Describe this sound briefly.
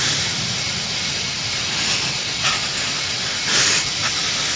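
Steady hiss with short, brighter puffs of hiss at irregular intervals.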